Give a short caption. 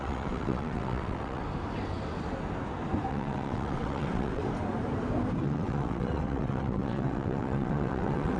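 Running noise heard from inside a moving tram: a steady rumble of wheels on rails and the traction motor, with a few light knocks.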